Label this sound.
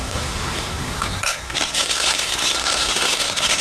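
plastic bag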